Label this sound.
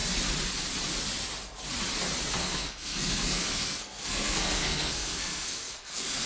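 paint roller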